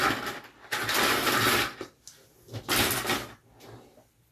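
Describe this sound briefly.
Plastic model-kit sprues being rummaged through and handled, giving a run of irregular clattering and rustling bursts as one sprue is pulled out of the kit box.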